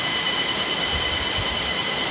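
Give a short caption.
Steady, high-pitched chorus of insects in the surrounding forest, several shrill pitches held without a break.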